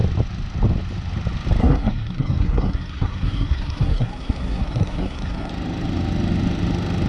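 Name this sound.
lawn tractor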